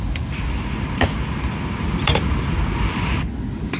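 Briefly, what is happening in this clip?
Plastic marble-run pieces being handled and set down: a few sharp separate clicks and knocks of plastic stand blocks and curved track.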